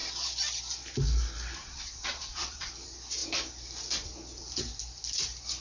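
A single dull thump about a second in, as a paint cup is set down on the table, then a few faint, short clicks and taps from cups and paint supplies being handled.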